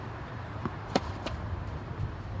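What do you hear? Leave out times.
Scattered faint knocks and taps on a clay tennis court.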